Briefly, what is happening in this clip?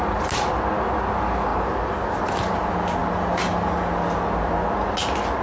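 Plastic DVD case being opened.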